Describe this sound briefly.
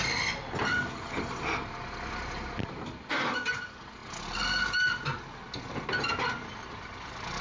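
Heavy diesel equipment running, with irregular metallic clanks and short squeaks.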